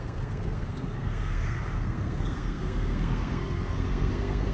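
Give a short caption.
City street ambience with a steady low rumble of motor traffic.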